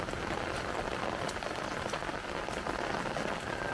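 Steady rain falling on wet ground, puddles and plants, with many separate drop hits sounding as sharp ticks.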